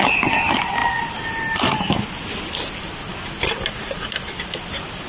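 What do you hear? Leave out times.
Black plastic seedling polybags rustling and clicking in a few short bursts as they are handled.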